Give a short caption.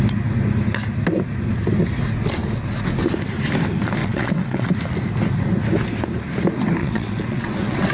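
Rustling and handling noise close to a body-worn camera's microphone, with scattered sharp clicks and knocks as a backpack and its contents are handled.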